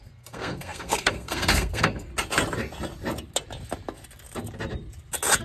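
Irregular scraping, clicking and knocking of a metal spring clip being slid along and pushed onto the aluminium frame edge of a solar panel on its mounting rail, with a heavier thump about one and a half seconds in.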